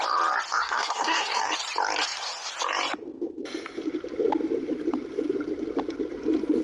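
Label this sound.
wild boar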